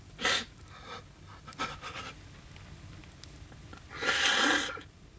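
A man sobbing and gasping for breath in short heaving bursts, with one longer, voiced sob about four seconds in.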